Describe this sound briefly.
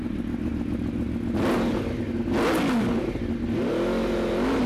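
Aprilia Tuono V4 1100 Factory's V4 engine, breathing through an Akrapovic carbon exhaust with a decat link pipe, running loud just after starting.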